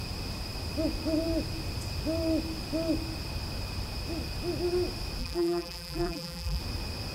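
An owl hooting quietly: about ten short, low hoots in loose, irregular groups, with a faint steady high tone underneath.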